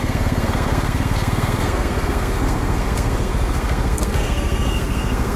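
Bajaj Pulsar N250's single-cylinder engine running at low revs with steady, even exhaust pulses as the motorcycle rolls slowly to a stop.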